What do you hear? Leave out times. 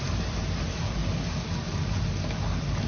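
Chopped onions and cumin seeds sizzling steadily in hot oil in a stainless-steel kadhai, sautéing toward light pink, with a few faint scrapes of the spatula against the pan.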